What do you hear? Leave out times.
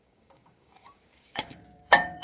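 Ratchet wrench clicking as bolts are wound into the puller holes of a rust-seized front brake disc to press it off the hub.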